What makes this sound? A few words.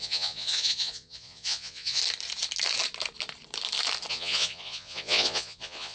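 card pack wrapper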